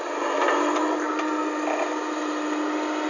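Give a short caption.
JCB 3DX backhoe loader digging.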